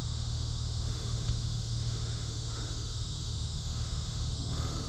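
Steady high-pitched buzzing of a summer insect chorus, with a steady low hum beneath.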